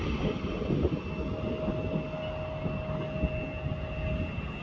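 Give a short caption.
Taxiing jet airliners' engines running at low power: a steady rumble with a thin held whine.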